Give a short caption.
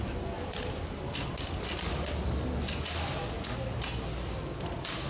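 Machete strokes slashing through tall grass and weeds.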